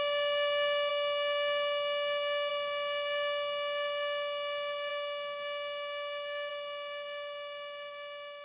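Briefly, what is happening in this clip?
Tin whistle holding one long, steady note, the closing note of a slow air, fading away gradually.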